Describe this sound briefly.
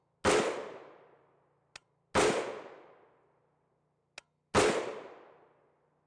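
A 7.5-inch-barrelled AR-15 firing 5.56 NATO M193 55-grain FMJ rounds.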